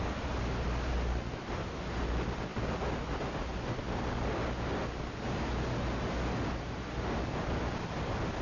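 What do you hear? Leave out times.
Loud, steady static hiss with no motor tone in it, the noise of the FPV video link's empty audio channel as recorded by the headset.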